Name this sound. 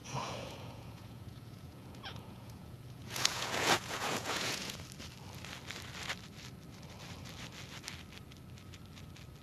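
puppy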